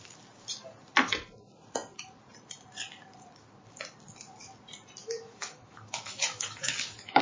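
Plastic packaging of a diamond painting kit being handled and opened, giving scattered clicks and crinkles, with a louder run of clicks near the end.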